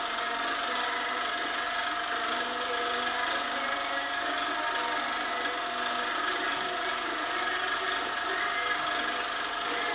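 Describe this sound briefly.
Steady machine hum with several steady tones, unchanging in level.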